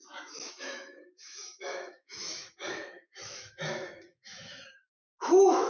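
A man breathing hard after an intense exercise set, with quick forceful breaths about two a second and then a loud voiced sigh about five and a half seconds in. He is out of breath at the end of a workout.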